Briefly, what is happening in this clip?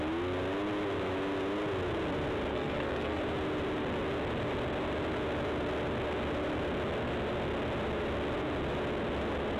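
A small vehicle's engine running loud and steady, heard from on board while riding a snowy trail.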